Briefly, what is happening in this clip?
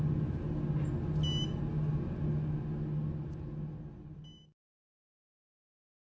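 A steady low hum with six short high-pitched beeps spaced irregularly, opening with one longer, lower beep.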